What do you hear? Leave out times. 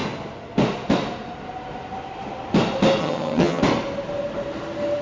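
Electric train pulling out and gathering speed: its motors whine, slowly rising in pitch, while its wheels clack over the rail joints in quick groups of two to four, the groups coming closer together as it speeds up.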